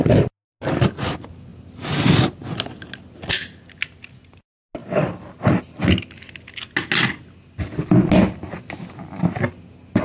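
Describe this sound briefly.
Packaging being torn open and handled.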